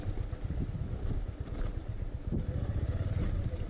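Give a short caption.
Motorcycle engine running at low speed over a rough gravel track, with wind noise on the microphone and occasional short knocks.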